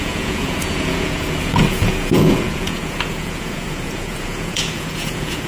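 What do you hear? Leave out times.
Tool handling on a workbench during disassembly of an unpowered angle grinder.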